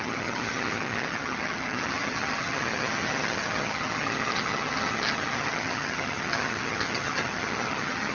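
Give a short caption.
Tractor-driven paddy huller (dhan machine) running steadily: the V-belt-driven hulling machine runs together with the tractor engine's steady drone.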